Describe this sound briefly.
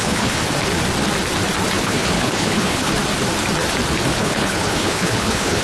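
Gentle rain falling steadily, an even hiss of drops with no let-up.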